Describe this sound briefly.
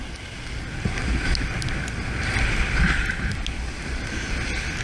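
Snowboard sliding and carving over snow: a steady swishing hiss that swells and eases with the turns, with low wind rumble on the microphone.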